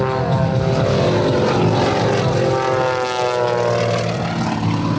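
Aerobatic biplane's piston engine and propeller running hard overhead. The drone slides down in pitch during the first second and a half, then climbs again in the middle as engine and propeller speed change through the manoeuvre.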